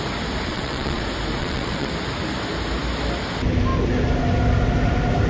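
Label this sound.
rain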